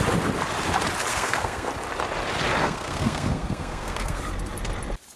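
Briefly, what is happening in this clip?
Wind rushing over a microphone held out of the open window of a 2010 Ford Tourneo Connect driving fast on a dirt track, with tyre and road rumble beneath.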